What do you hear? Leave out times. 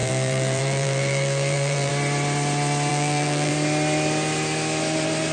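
Maruyama MB3030 backpack brush cutter's 30 cc two-stroke engine running smoothly.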